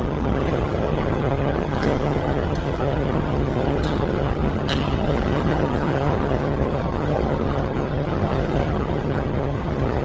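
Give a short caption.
Steady wind rush over the microphone of a handlebar-mounted action camera, with road noise from a bicycle being ridden.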